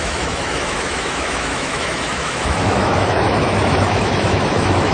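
Floodwater rushing through a street with rain falling, a steady rushing noise that becomes louder and deeper about two and a half seconds in.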